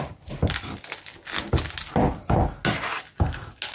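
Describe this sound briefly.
Potato masher stamping soft cheese in a stainless-steel bowl.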